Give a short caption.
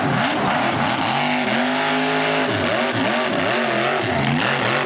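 Mega truck's engine revving hard over and over, its pitch climbing and falling as the truck spins its tyres and slides through loose dirt.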